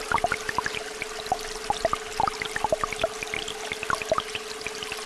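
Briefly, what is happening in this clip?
A steady pure tone held under a small stream flowing.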